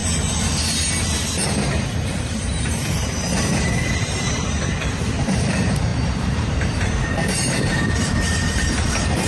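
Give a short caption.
Norfolk Southern intermodal freight train passing.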